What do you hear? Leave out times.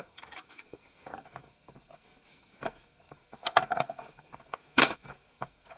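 Irregular clinks, taps and knocks of tools and small metal engine parts being handled while an antique hit-and-miss engine is taken apart, several of them ringing briefly.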